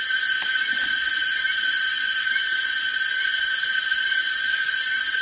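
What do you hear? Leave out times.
Cicadas droning steadily in a high-pitched buzz.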